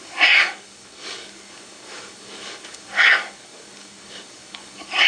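A man's sharp, forceful exhalations: three short breaths out, roughly every two and a half seconds, with fainter breaths in between. These are the breaths of exertion driving repeated kettlebell clean, squat and press reps.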